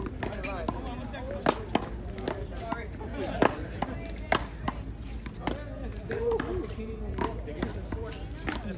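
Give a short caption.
Paddleball rally: a run of sharp cracks as the rubber ball is struck by wooden paddles and rebounds off the concrete wall.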